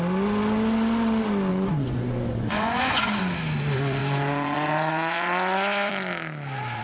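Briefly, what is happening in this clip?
Honda K24 inline-four engine in a drifting car, revving up and falling back over and over as the throttle is worked through the slide, heard from inside the cabin.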